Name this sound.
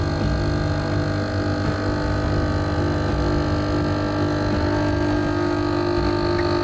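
coffee machine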